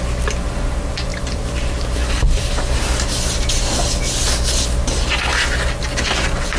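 Hands rubbing and pressing a folded sheet of Strathmore cotton bond paper to spread the ink inside, with light rustles and scrapes, a sharp knock about two seconds in and more rustling past the middle, over a low steady hum.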